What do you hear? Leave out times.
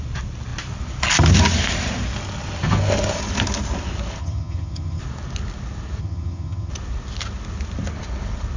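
Craft knife cutting through a paper pattern and sandblast resist on glass.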